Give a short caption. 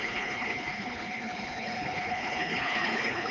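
Shark upright vacuum cleaner running on carpet.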